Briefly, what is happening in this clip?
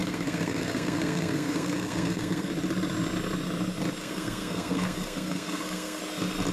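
Electric hand mixer running steadily on low speed, its beaters churning cake batter as flour is mixed in, with irregular clicks and knocks.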